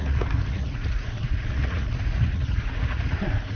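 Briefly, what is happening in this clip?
Wind buffeting the microphone of a camera riding on a mountain bike, over the low rumble of knobby tyres on a bumpy dirt and grass track.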